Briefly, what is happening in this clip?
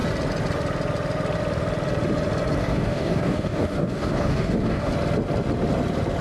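Motorbike engine running steadily while riding, a constant low rumble with a steady whine above it.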